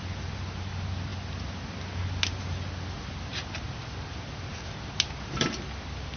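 A few light clicks and ticks from a small spring and retaining clip handled and fitted on a carburetor's accelerator pump, the sharpest about five seconds in, over a steady low hum.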